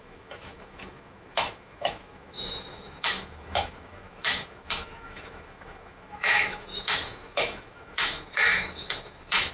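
Kitchen utensils clinking: about a dozen sharp, irregular clicks and taps, some ringing briefly like metal, with the busiest run in the second half.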